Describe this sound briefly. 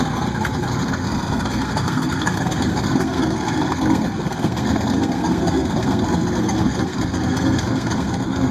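Twin-turbocharged engine with two four-barrel carburetors running steadily at idle.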